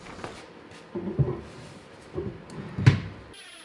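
A few light knocks and handling noises as a Douglas fir wood countertop is set and pressed onto steel wall brackets, with a sharper knock about three seconds in.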